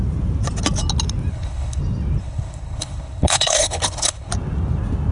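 Metal camping kettle and pots clinking as they are handled: a few light clinks about a second in, then a louder burst of metallic clattering around three and a half to four seconds in.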